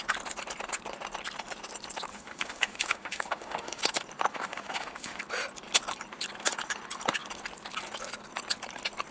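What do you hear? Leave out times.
Close-miked eating sounds: a person chewing and biting food, many small irregular clicks and crunches.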